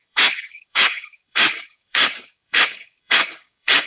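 Breath of Fire yoga breathing: a steady run of sharp, forceful exhales through the nose, driven by the lower abdomen, about seven short hissing puffs at a little under two a second. The inhales between them come in passively and are not heard.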